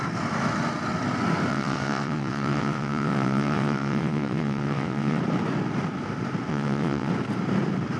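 Royal Enfield Continental GT 650's parallel-twin engine running steadily as the motorcycle is ridden along.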